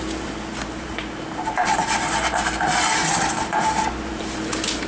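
Aluminium soda can being handled on a kitchen countertop: light metallic clinks and scraping, with a few sharp clicks.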